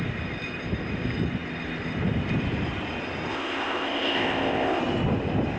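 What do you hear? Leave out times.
Crane engine running steadily while lifting a boat, a continuous mechanical rumble.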